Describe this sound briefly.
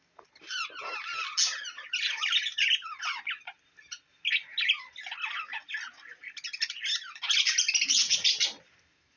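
A flock of budgerigars chirping, chattering and warbling together in bunches, with short lulls between.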